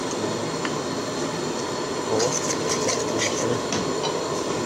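Coconut milk at a rolling boil in an aluminium pot, bubbling steadily. From about halfway a metal spoon stirs curry paste in, scraping and clinking against the pot, with a sharp clink near the end.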